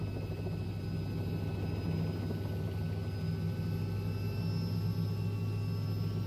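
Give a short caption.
Helicopter running steadily in flight: a loud, even low drone of the rotor and engine, with a thin, steady high whine over it.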